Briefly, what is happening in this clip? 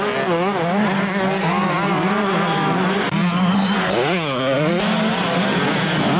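Several two-stroke motocross bikes revving as they climb and corner, their engine notes repeatedly rising and falling over a steady drone.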